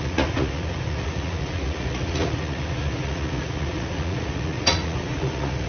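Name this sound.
kitchen utensils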